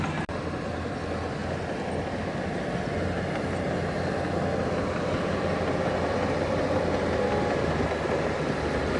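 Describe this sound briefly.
Heavy diesel engine of earthmoving machinery running steadily.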